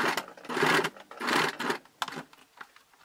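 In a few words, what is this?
sewing machine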